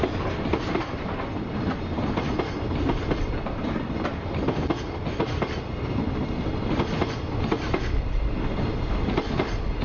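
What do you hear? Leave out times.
Koki container wagons of a long freight train rolling steadily past, their wheels clicking and knocking over the rail joints in a rapid, continuous clickety-clack.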